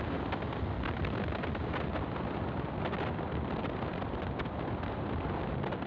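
Loud wind buffeting the microphone of a motorcycle riding at speed, with the bike's engine and road noise underneath.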